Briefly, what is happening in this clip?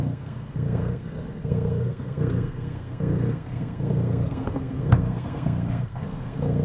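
Mother cat purring steadily in a regular pulsing rhythm, rising and falling with each breath in and out: a contented purr.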